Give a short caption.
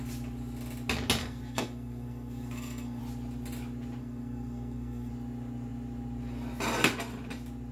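A microwave oven running with a steady electrical hum while warming bread, with a spoon clinking and scraping as food is served from a nonstick pan onto a plate.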